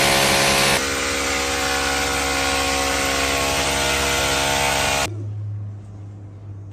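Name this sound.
power drill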